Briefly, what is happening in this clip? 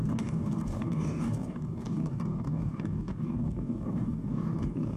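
Mountain bike rolling along a dirt trail: a steady low rumble from the tyre on the ground and the bike, with a few sharp clicks and knocks over bumps.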